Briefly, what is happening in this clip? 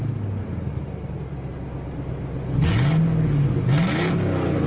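1999 Chevy Silverado 1500 engine running with its muffler removed and the catalytic converters still in place, idling and revved up and back down in three bursts. The exhaust also has a leak at the manifold.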